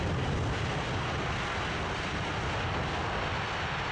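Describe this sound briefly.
Airbus A330-300 jet airliner landing.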